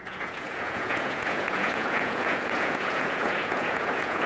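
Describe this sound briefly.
Audience applauding.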